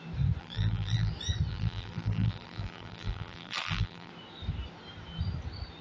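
Close eating sounds: soft, irregular low thumps from chewing and from a hand mixing rice on a plate, with small birds chirping repeatedly in the background. About three and a half seconds in there is a brief loud hiss, the loudest sound.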